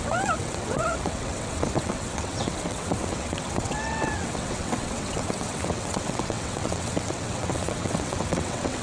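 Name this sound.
rain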